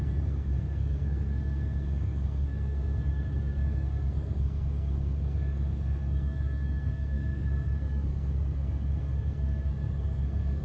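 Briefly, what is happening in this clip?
Helicopter's rotor and turbine noise heard from inside the cabin: a loud, steady low drone with a thin, constant high whine over it.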